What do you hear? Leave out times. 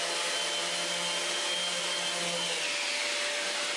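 Kärcher wet-and-dry shop vacuum running steadily, extracting dust from an electric sander.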